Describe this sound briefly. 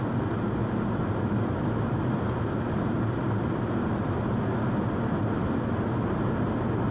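Steady road noise from a vehicle driving at speed, heard inside the cabin: the hum of the engine and tyres on asphalt, without change.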